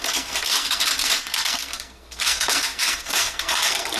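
Thin stainless-steel panels and plates of a Captain Stag Kamado Smart Grill B6 folding grill clinking and clattering as they are handled and unfolded, a rapid run of metal clicks with a short lull about two seconds in.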